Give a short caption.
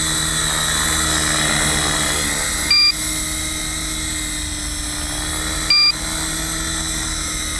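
Electric T-REX 450 PRO radio-controlled helicopter in flight: a steady whine from the motor and rotors.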